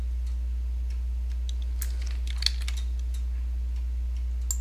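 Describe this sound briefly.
Scattered clicks of a computer keyboard and mouse, single clicks and short clusters with pauses between, over a steady low electrical hum.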